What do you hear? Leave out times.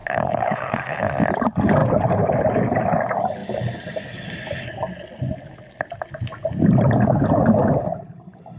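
Scuba diver breathing underwater.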